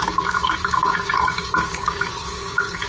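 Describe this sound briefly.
A thin stream of tap water running into a sink and splashing irregularly over a small bird held in a hand.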